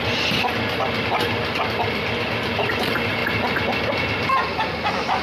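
Aseel chickens clucking, a steady run of short calls one after another.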